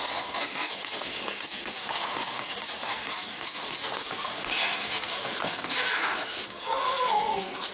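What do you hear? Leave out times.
Pencil scratching across paper in quick, short sketching strokes.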